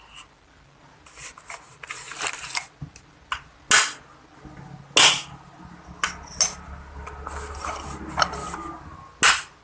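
Sharp metal knocks and clicks, about five spread through, with scraping between, as the blade-and-bushing assembly in the base of a blender jar is tightened with a tool.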